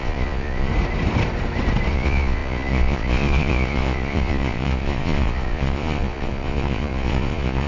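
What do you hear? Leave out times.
Motor scooter riding along at a steady speed: engine drone and road noise under heavy wind rumble on the microphone, with a thin, wavering high whine.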